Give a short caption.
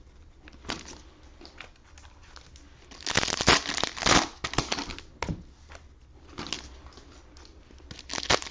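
Cellophane trading-card pack wrappers being torn open and crinkled by hand, in four bouts of rustling separated by short quieter pauses.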